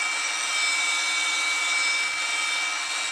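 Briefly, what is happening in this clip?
Parkside wood lathe running with a steady electric-motor whine while sandpaper rubs against the spinning wooden workpiece with a hiss. The sanding smooths a surface that the turning tools left rough.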